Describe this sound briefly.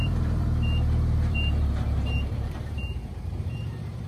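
Komatsu D51PX bulldozer's diesel engine working, its load swelling and easing.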